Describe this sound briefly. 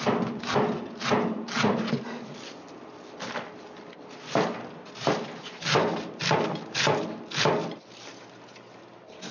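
Large square-bladed kitchen knife chopping cabbage on a plastic cutting board.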